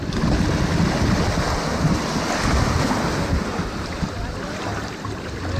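Sea waves breaking and washing onto a beach: a continuous rushing surf noise that swells and eases.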